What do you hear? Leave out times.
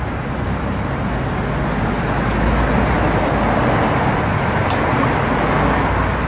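Scattered sharp metallic clicks and taps from the Kia Bongo III's rear drum brake shoes and springs being handled on the backing plate, over a steady background hiss.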